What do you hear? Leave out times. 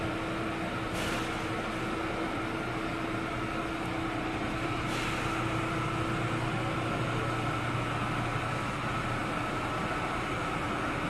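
An R179 subway train stopped at the platform, its on-board equipment giving a steady hum and whir.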